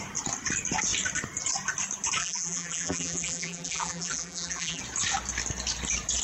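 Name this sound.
paper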